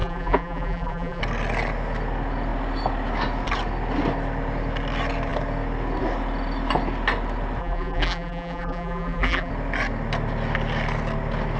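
Bricklaying with a steel trowel: mortar scooped and spread, with sharp clinks and taps of trowel and brick every second or two. A steady engine drone runs underneath.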